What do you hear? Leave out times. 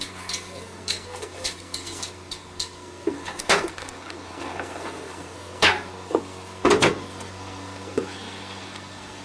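Glasses and bowls being set down from a wooden serving tray onto a glass-topped table: many irregular clicks and knocks, a handful of them louder, over a steady low hum.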